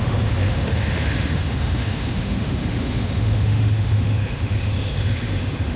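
Freight train's intermodal container cars rolling slowly past at close range: a steady low rumble of steel wheels on rail, with a thin high wheel squeal in the middle.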